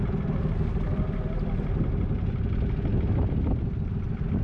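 Small wooden fishing boat's motor running steadily with an even hum.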